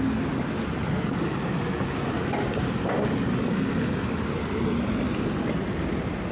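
Steady outdoor background rush, with two sharp knocks about half a second apart a little past two seconds in.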